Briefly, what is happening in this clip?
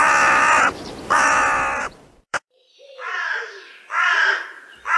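Carrion crow calling.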